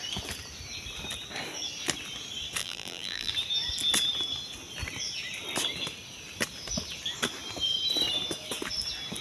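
Irregular footsteps and scuffs of people walking up an outdoor stone stairway, with faint bird chirps in the background.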